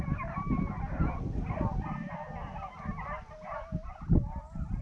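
A pack of beagles in full cry on a rabbit trail: many baying voices overlapping at once. Low rumble and thumps on the microphone run underneath.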